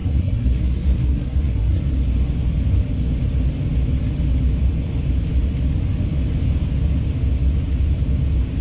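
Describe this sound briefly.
Diesel multiple unit running along the line, heard from the driver's cab: a steady low rumble of engine and wheels on rail, with no change in pace.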